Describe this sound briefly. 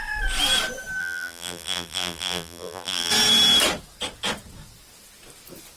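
Power drill driving screws into a wooden board in short bursts, while a rooster crows and chickens cluck close by.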